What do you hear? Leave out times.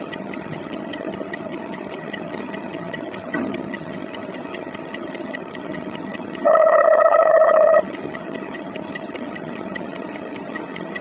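Fast, even ticking of a countdown timer.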